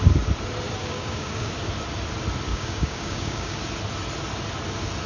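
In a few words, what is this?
glass panel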